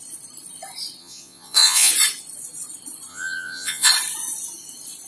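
Steel spoon clinking against a steel pan and plate while syrup is spooned over dhokla: two sharp ringing clinks about two seconds apart, with a few faint ticks between.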